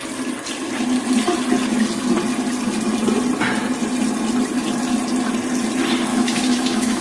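Bathroom sink tap running steadily into the basin, with a steady hum beneath the splashing.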